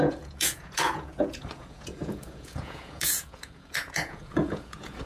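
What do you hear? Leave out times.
People chewing and biting into thin-crust pizza close to the microphone: scattered mouth sounds.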